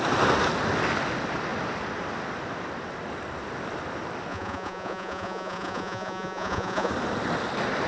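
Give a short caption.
Sea waves breaking and washing over a rocky breakwater.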